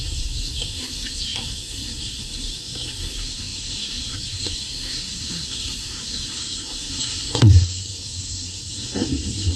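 Kayak paddling: soft paddle splashes and drips against a steady background of insects chirping in a fast even rhythm. About seven and a half seconds in, one loud thump, the paddle knocking the kayak.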